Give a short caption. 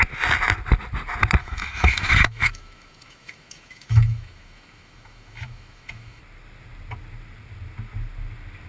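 Handling noise from an action camera being fitted close to the microphone.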